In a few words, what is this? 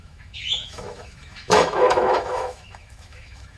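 snap hook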